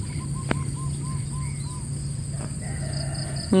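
A rooster crowing faintly for about a second, some three seconds in, over a steady high insect drone. Earlier there is a quick run of about seven short chirps, roughly four a second.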